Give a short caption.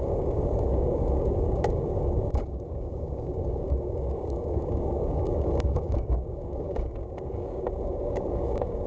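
Riding noise from a bicycle rolling along a paved path: a steady low rumble of wind on the microphone and tyres on asphalt, with scattered light clicks and ticks.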